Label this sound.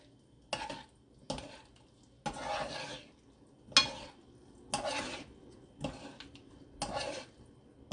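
stirring spatula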